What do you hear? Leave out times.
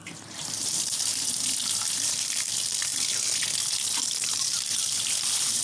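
Water pouring from a watering can, splashing onto soil and dry leaf litter.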